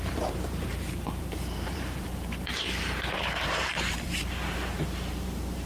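Paper pages of a spiral-bound Erin Condren Life Planner being turned by hand: soft rustling, with a few crisp page flaps and rustles about two and a half to four seconds in.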